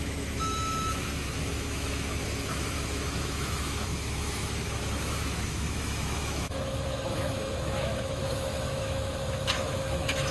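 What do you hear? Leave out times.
Ready-mix concrete truck's diesel engine running steadily.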